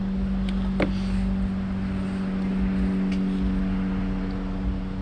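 Electric motor of an RV's powered entry steps running free with no load on it, a steady hum, with a sharp click about a second in.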